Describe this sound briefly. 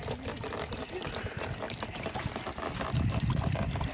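Juice from cooked sugar beets trickling and pouring off a cloth sack squeezed in a wooden beam press into a plastic basin, with fine dripping throughout.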